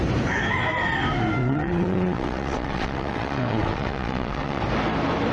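Oxy-fuel brazing torch burning with a loud, steady rushing noise as oxygen is added, turning the flame from yellow to a sharp blue brazing flame. A short gliding call or voice sounds over it about a half to one and a half seconds in.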